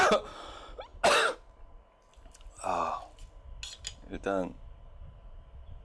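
A man clearing his throat and coughing in five short bursts, the first three the loudest, over light scraping of wooden chopsticks mixing noodles in a bowl.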